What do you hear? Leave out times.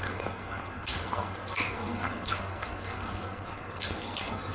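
Close-up eating by hand, chicken curry and rice: irregular wet mouth clicks and smacks of chewing, with soft squishes of fingers working the rice.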